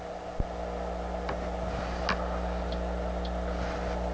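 A few small clicks as an oscilloscope's control knob is turned, the loudest a little past two seconds in, over a faint steady low hum from the bench equipment.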